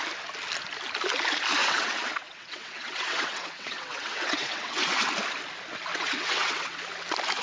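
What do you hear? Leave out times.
Small waves lapping and splashing against the side of a small inflatable boat.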